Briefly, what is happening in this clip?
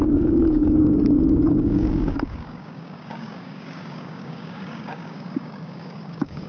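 Steady low rumble of wind buffeting a bicycle-mounted camera's microphone while riding, mixed with tyre and road noise.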